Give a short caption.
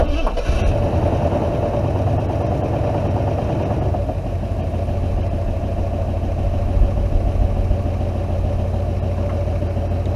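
Ford 4x4 pickup's 351 Windsor V8 running as the truck creeps slowly through soft sand.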